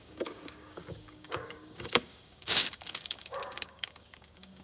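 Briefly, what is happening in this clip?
Several sharp clicks and plastic knocks as a Tata Harrier's glovebox is opened and shut and the dashboard trim is handled.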